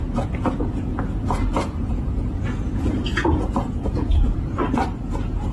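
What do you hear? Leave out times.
Ragdoll cat clawing, biting and bunny-kicking a toy.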